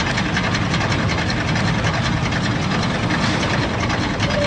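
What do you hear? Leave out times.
Steam-hauled train running along the line: wheels rumbling on the track under the steady working of the 0-8-0 tank locomotive.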